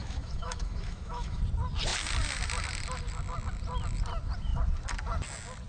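A baitcasting reel's spool whirs briefly as a cast goes out, about one and a half seconds in, over a low wind rumble on the microphone. Faint, rapid, repeated bird calls run through most of it, with a few light clicks from the reel.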